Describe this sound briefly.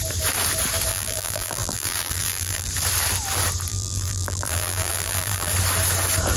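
Minelab Equinox metal detector sounding a faint tone that comes and goes as its search coil swings back and forth over a buried target, signalling a non-iron target that reads 19 to 20. The coil swishes softly through dry leaf litter.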